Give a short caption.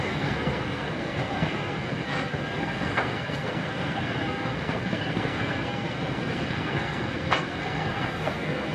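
A long rake of CET coal hopper wagons rolling past at steady speed. It makes a continuous rumble, with scattered sharp clicks and clacks from the wheels and couplings.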